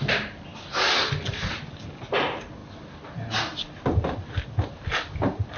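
Hands handling raw kazy horse-meat sausages in a metal tray: irregular rubbing and sliding sounds, with a quicker run of small knocks in the second half.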